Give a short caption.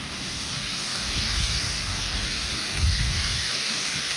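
Steady hiss of a standing steam locomotive letting off steam, heard from a distance, with a few gusts of wind buffeting the microphone.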